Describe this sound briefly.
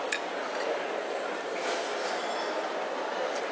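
Stainless steel spoon and fork clinking lightly against a plate several times while eating noodles, over steady background chatter of many voices.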